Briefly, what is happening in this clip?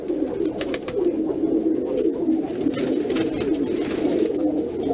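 A flock of domestic Shirazi pigeons cooing continuously, many birds overlapping in a dense, steady chorus of low coos.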